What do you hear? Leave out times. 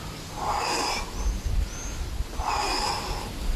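A man's faint, rhythmic exercise breathing.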